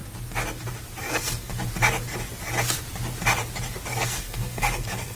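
Medium steel Bock nib of a Schon DSGN Pocket Six fountain pen writing fast on lined paper. Each stroke gives a short scratch, about two a second. The nib is well tuned for fast writing and keeps up without trouble.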